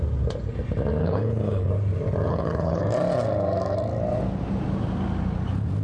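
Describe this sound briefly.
Cars accelerating away one after another, engines revving up and falling back as each pulls off and passes, a Mitsubishi Lancer Evolution X among the first.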